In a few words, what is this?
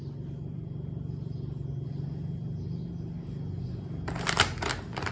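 tissue paper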